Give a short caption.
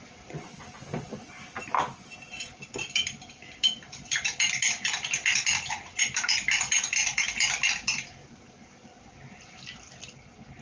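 A silicone spatula stirs a crumbly flour-and-ghee dough in a pot, scraping and knocking against the pot.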